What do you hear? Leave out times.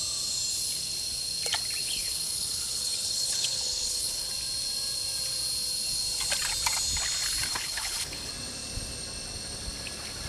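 Water splashing and trickling in short, irregular bursts, over a steady high-pitched insect buzz.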